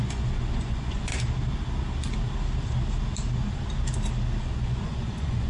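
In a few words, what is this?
lock pick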